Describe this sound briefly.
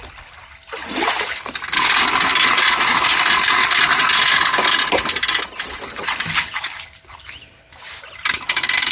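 Water splashing around legs wading in the shallows.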